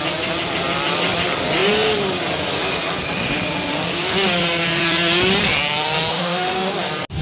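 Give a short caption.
Racing underbone motorcycles of a 116cc class running hard through a corner, their engine pitch swooping up and down as the bikes pass.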